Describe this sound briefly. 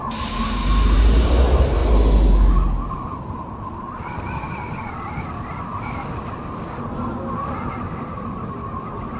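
A car's steady whirring hum.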